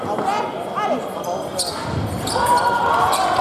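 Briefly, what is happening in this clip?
Foil fencers' footwork on the piste: repeated thuds and stamps with sharp clicks from the blades, against voices in the hall.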